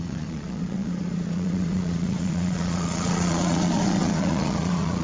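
An engine runs steadily with a constant low hum. It grows louder toward about three and a half seconds in, where a hiss joins it, then eases off a little.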